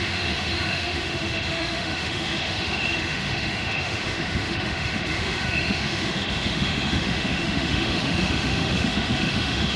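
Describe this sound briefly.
Double-stack intermodal freight train's well cars rolling past.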